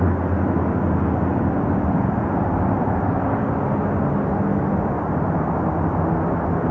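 Steady drone of road traffic, an even rumble with a faint engine hum that holds level throughout.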